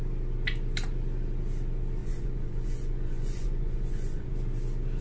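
Fingertips rubbing and massaging through coarse natural hair worked with detangling conditioner: soft, repeated rubbing strokes from about one and a half seconds in, over a steady low hum. Two light clicks come about half a second in.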